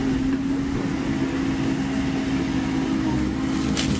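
Komatsu PC130F-7 excavator's diesel engine running steadily under work, with a constant hum. A single short, sharp clank comes near the end.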